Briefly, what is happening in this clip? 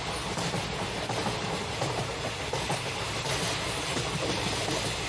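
A train running along the track: a steady, continuous rumble and rattle of its wheels on the rails.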